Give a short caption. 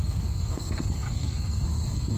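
Steady high chirring of crickets or other insects in the grass, over a low rumble.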